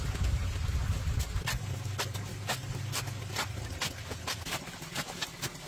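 A hoe chopping and scraping into a dry pile of cement and sand, sharp crunching strikes about two a second. A low rumble fades out about one and a half seconds in.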